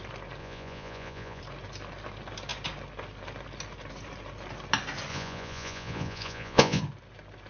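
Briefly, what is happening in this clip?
Fried chicken wings being turned in sauce in a nonstick frying pan with a spatula: a steady sizzle under repeated scrapes and clicks of the spatula against the pan.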